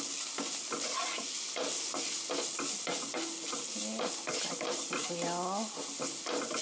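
Wooden spatula stirring and scraping diced onion, garlic and carrot through sizzling oil in a frying pan, in repeated uneven strokes over a steady frying hiss. A spoonful of flour is being toasted in the fat until golden, the base of a cream sauce.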